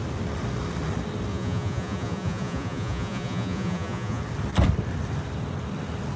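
Steady low rumble of distant road traffic and outdoor ambience, with a single sharp knock about four and a half seconds in.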